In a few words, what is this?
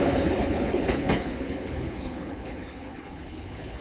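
train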